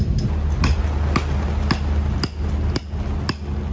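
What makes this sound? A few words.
hammer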